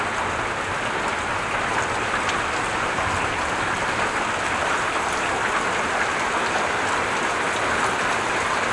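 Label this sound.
rain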